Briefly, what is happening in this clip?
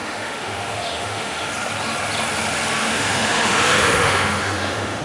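A bunch of road-racing cyclists passing close by, with a following car's engine.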